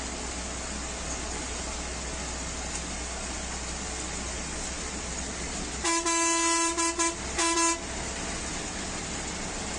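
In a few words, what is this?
vehicle horn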